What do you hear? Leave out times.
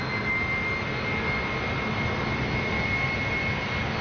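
A KLM Boeing 747-400's four turbofan engines spooling up for the takeoff roll.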